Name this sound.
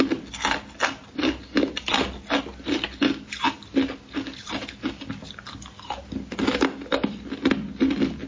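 ice chewing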